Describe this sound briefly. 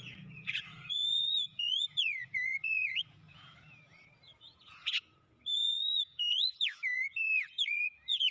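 Oriental magpie-robin singing: loud, varied whistled phrases with quick rising and falling slides. The phrases come in bursts separated by short pauses.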